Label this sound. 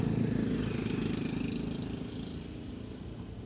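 motorbike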